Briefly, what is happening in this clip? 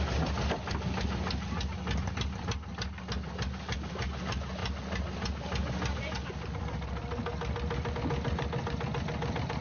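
Longtail boat's engine running with a steady low rumble and fast, even knocking.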